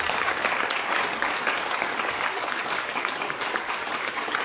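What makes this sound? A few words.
applause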